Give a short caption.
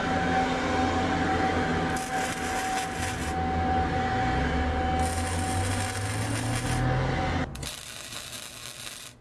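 Angle grinder running on steel, grinding notches into the truck rack's bed posts.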